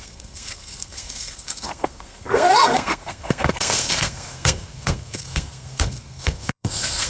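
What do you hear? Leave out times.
Tent fabric rustling and scraping as the tent's outer fly is handled and adjusted.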